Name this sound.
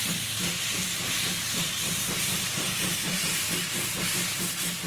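steam locomotive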